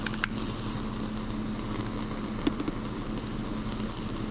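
Steady background hum and hiss with a few light clicks as a butane torch lighter is handled and sparked to heat a thin wire.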